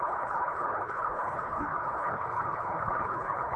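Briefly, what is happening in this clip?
Steady muffled rushing of water in a tide pool with the tide coming in, heard from a camera held underwater.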